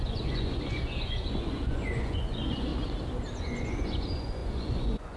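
Small birds singing faintly in short, high chirps and warbled phrases over a low steady rumble. The background cuts out abruptly near the end.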